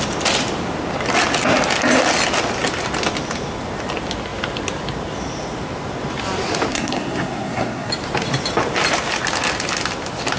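A few light clicks as small brass nozzle tips are set down, then a clear plastic packaging bag crinkling and rustling as it is handled, from about five and a half seconds in.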